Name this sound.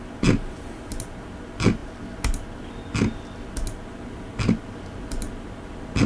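computer mouse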